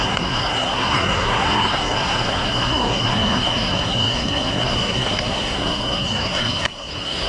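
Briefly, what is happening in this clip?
Night insects, crickets, chirring steadily: a continuous high trill with a faster pulsing chirp above it, over a low steady background hiss. A few sharp clicks break in now and then.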